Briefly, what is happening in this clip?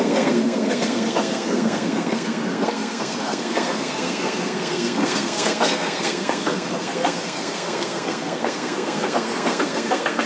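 Passenger train coach running along the track, heard from its open doorway.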